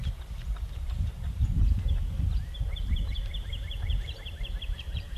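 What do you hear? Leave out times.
Wind buffeting the microphone in uneven low gusts.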